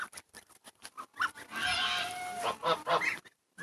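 Month-and-a-half-old domestic geese calling with short honks while grazing, with a hissing rush of noise in the middle and a quick run of calls near the end.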